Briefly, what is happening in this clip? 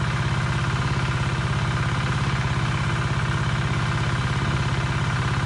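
Steady mechanical drone of a small motor running at constant speed, unchanging throughout.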